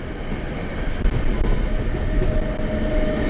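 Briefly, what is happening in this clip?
NJ Transit passenger cars rolling past as the train pulls out, a loud steady rumble.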